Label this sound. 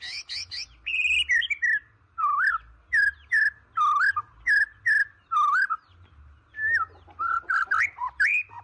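white-rumped shama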